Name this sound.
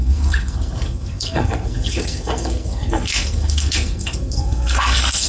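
bath water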